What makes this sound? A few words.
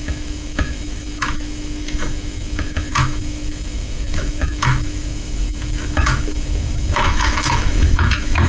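computer keyboard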